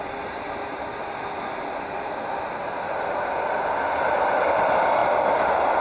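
Intermodal freight train rolling past, a steady rushing noise of wheels on rail that grows louder about four seconds in and then eases slightly.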